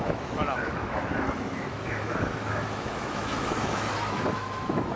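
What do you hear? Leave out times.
Escort motorcycles riding past one after another, engines running steadily under road noise, with people talking nearby.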